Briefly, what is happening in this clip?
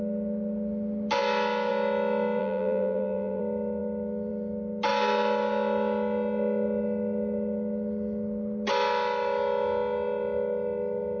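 Rope-rung mission church bells.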